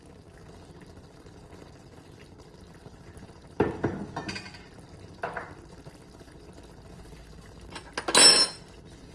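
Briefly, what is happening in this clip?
Glassware and dishes handled on a kitchen counter.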